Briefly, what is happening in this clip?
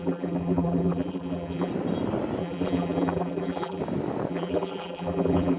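Turboprop engines of a Bombardier Dash 8 Q400 (Pratt & Whitney PW150A) and their propellers running steadily as the airliner moves along the runway.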